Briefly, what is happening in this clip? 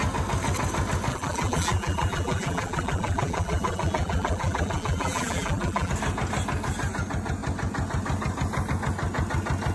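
Stationary single-cylinder diesel engine running steadily with a rapid, even chug. An electric juicer motor runs underneath as carrots and beetroot are pressed into it.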